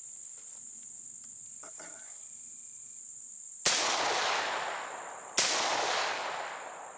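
Three shots from a Derya MK10 gas-operated 12-gauge automatic shotgun firing 3-inch magnum steel-shot shells. The shots come about a second and a half apart, starting about halfway in, and each has a long fading echo. Before them come a few small clicks as shells are loaded, over a steady high insect buzz.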